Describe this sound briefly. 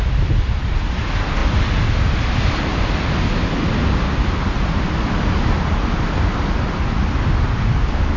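Ocean surf washing steadily on a beach, with wind buffeting the microphone in an uneven low rumble.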